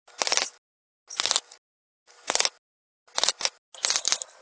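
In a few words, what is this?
screwdriver scraping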